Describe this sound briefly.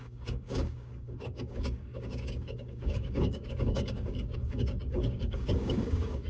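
Small metal parts of a steering wheel puller being handled, with bolts fitted and threaded into the puller plate.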